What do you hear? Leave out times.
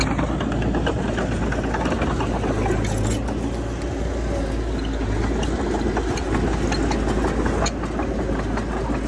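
Bulldozer's diesel engine running steadily, with a constant patter of small clicks and rattles over it.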